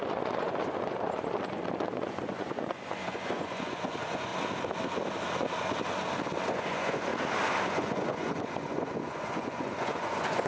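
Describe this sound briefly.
Motorcycle-based tuktuk running along a road: a small engine under way with steady wind and road noise.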